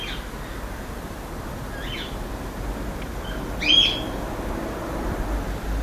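A bird calling in three short chirps about two seconds apart, the last one loudest, over a low steady rumble.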